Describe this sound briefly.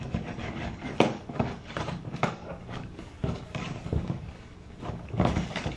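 Cardboard box and plastic packaging being handled while items are unpacked: irregular knocks and thunks with bursts of rustling in between.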